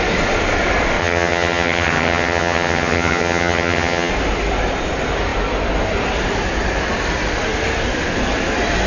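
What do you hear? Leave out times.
Steady low rumbling background noise inside a shopping mall, an unbroken hum and hiss with no distinct events.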